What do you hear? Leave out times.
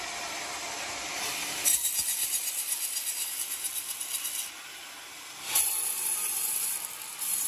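Homemade band sawmill sawing old coconut logs, heard as a string of short clips.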